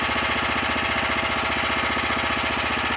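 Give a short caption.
Small boat engine running steadily at an unchanging speed, loud and even throughout.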